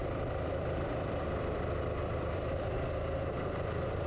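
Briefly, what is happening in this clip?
Harley-Davidson Pan America's V-twin engine running at a steady, unchanging pace throughout, with no revving up or down.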